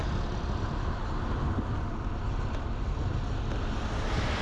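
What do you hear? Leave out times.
Road traffic noise: a continuous low rumble of vehicles, with a few brief swells of tyre and engine hiss as vehicles pass.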